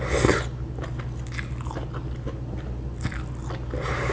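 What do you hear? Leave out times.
Eating sounds of bakso meatballs and rice vermicelli in soup: wet chewing and biting.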